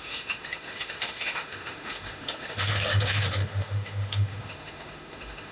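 Hot melted ghee crackling faintly in a frying pan around freshly added wheat flour, a scatter of small irregular pops that grows denser about three seconds in.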